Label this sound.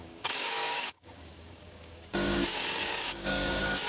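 router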